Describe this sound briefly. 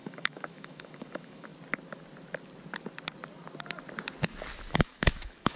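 Light scattered ticking.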